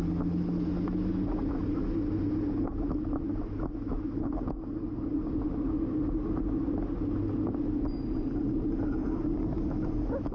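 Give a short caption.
Steady rolling and wind noise from a folding bike riding over a concrete sidewalk, picked up by a camera mounted on the bike, with a constant hum and small bumps.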